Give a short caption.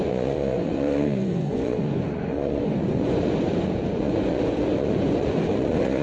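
Motocross dirt bike engine revving hard and easing off as the rider works the throttle and gears around the track, its pitch climbing and falling with several loud high-rev surges. Heard from a camera mounted on the bike.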